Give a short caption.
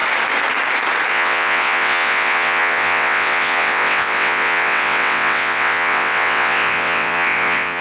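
Audience applauding steadily.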